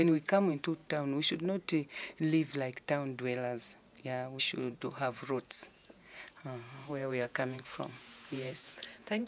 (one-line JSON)
{"title": "Mass Media Centre, ZNBC, Lusaka, Zambia - Kumbuka, crossing the Zambezi...", "date": "2012-07-19 15:39:00", "description": "Mrs. Namunkolo continues describing in detail the “Kumbuka” ceremony of the Lozi people a ritual crossing of the Zambezi river twice a year by the King and the royal household…\nThe entire playlist of recordings from ZNBC audio archives can be found at:", "latitude": "-15.41", "longitude": "28.32", "altitude": "1267", "timezone": "Africa/Lusaka"}